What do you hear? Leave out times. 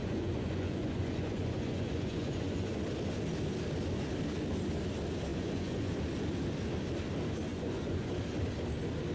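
Freight train of open-top coal hopper cars rolling past.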